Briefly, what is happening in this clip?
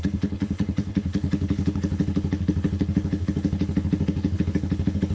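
Yamaha Sniper motorcycle's single-cylinder four-stroke engine idling steadily through a freshly fitted Pro Liner aftermarket muffler, with an even, rapid exhaust beat.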